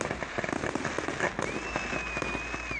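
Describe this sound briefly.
Fireworks display: a dense, continuous crackling and popping from crackling stars and fountains, with louder bangs among them.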